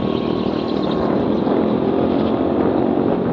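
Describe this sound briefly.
Go-kart engine heard from on board at racing speed.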